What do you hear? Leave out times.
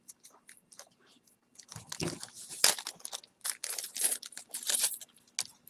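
Small clear plastic jewelry bag crinkling as it is handled and opened, with light jingling of metal chain jewelry.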